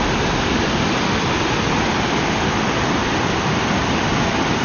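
Steady rushing of a fast-flowing mountain river, an even noise that does not change.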